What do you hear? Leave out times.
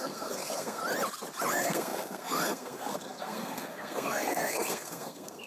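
Traxxas Rustler RC truck driving and jumping on dirt: its motor whines up and down with the throttle over the crunch and patter of its tyres on sand, louder each time it passes close.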